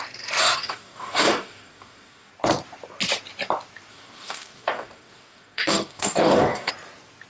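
Handling noise from a BSA Bantam rear wheel, tyre still on, as it is lifted, turned over and set down on a workbench among loose tools: scattered knocks, scrapes and rattles, with the loudest thump about six and a half seconds in as the wheel is laid flat.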